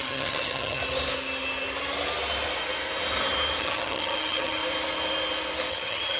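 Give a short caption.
Electric hand mixer running steadily, its twin wire beaters whipping egg whites in a glass bowl to make them fluffy. The motor whine shifts a little in pitch now and then.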